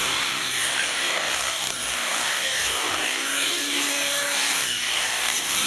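Radio-controlled model helicopter flying aerobatic manoeuvres: its motor gives a buzzing whine that sweeps up and down in pitch again and again as it speeds up, slows and passes.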